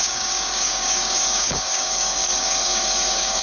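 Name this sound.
air gun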